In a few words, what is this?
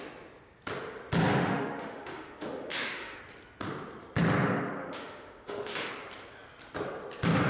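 basketball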